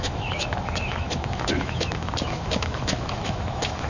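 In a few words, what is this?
clicks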